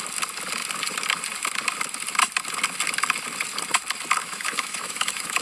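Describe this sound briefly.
Wood fire crackling: a constant stream of small, irregular pops and snaps over a soft hiss.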